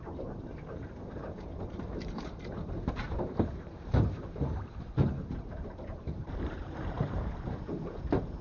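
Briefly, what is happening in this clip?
Wind and water noise around a drifting fishing boat.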